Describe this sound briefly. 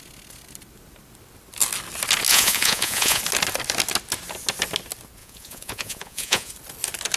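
Sheets of paper rustling and crinkling as the pages of a handmade paper book are handled and turned. The rustling comes in bouts.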